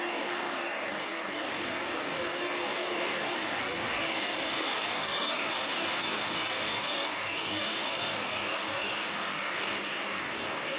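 Heavy laden sand truck's diesel engine running steadily while straining under load on a steep climb: a constant drone with a faint steady hum underneath.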